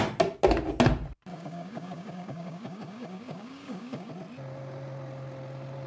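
A few loud knocks as the blender is handled. Then the countertop blender's motor starts and runs, its pitch wavering as the blades chew through whole soaked lentils, and it settles into a steady hum about four and a half seconds in as the mixture turns to a smooth liquid batter.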